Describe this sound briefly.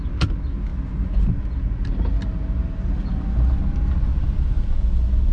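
Inside the cabin of a 2010 Ford Explorer: low engine and road rumble that grows louder as the truck pulls away.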